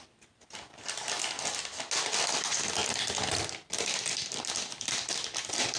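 Rapid clicking and crinkling of plastic and foil packaging being handled and broken apart, starting about two seconds in after a brief near-silent moment.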